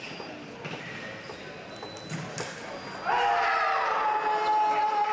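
Sharp knocks of fencers' footwork and blades, then from about three seconds in a fencer's long, loud shout held for about three seconds and slowly falling in pitch, as a touch is scored in a foil bout.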